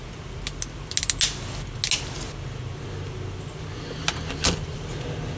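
Plastic snap clips of a Samsung C3510 phone's housing clicking as it is pried open with a thin tool: a few sharp snaps, the loudest about one and a half seconds in, and a last one near the end.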